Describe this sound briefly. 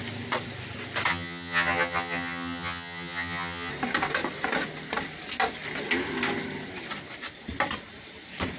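Etawa goat kids munching banana from a hand.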